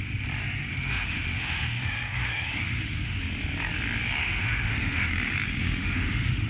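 Several motocross dirt bikes riding on a track, their engines revving and easing off and overlapping into a steady, continuous drone.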